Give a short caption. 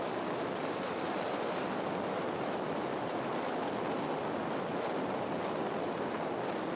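Steady rush of wind over the on-board microphone of a Yamaha XT1200Z Super Ténéré motorcycle riding at speed.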